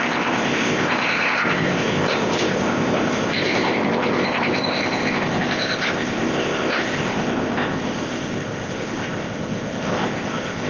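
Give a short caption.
CAT hydraulic excavator's diesel engine running as it demolishes a concrete building.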